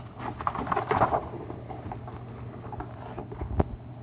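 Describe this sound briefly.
Glossy paper inserts and a magazine being handled and shuffled in a cardboard box.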